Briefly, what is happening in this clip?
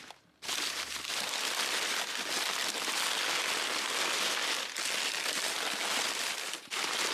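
Crumpled newspaper packing paper rustling and crinkling as a hand digs through a cardboard box. A short burst comes first.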